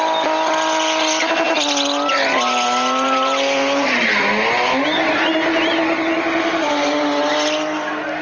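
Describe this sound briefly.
BMW E30 spinning donuts, its engine held at high revs with the pitch dipping and climbing back several times as the throttle is worked, while the spinning rear tyres squeal and skid on the tarmac.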